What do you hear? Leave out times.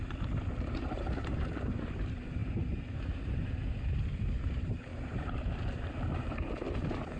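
Mountain bike riding over rough moorland trail: a steady rumble with scattered knocks and rattles from the bike, and wind buffeting the microphone.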